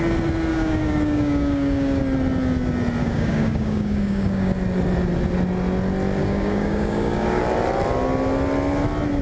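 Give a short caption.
Superbike engine heard from an onboard camera at racing speed. The note drops as the bike slows for corners and climbs again under throttle.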